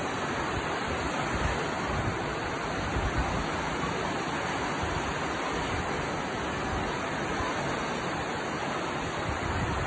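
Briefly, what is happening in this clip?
Steady rush of surf breaking on a sandy beach, with some wind rumbling on the microphone.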